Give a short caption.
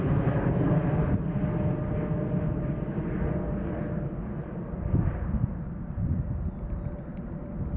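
Boeing 787 jet engines at takeoff climb thrust as the airliner passes close overhead, a continuous loud roar with whining tones that fall slightly in pitch.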